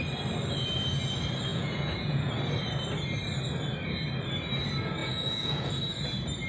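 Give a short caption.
Loaded freight wagons rolling through a curve, their steel wheels squealing against the rails in several high held tones over a steady low rumble. The squeal is flange and wheel-tread friction from the cars negotiating the curve.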